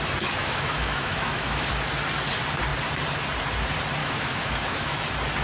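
A pan of pork and pechay broth simmering over a gas burner, giving a steady hiss, with a few light clicks of a metal ladle against the stainless pan as it is stirred.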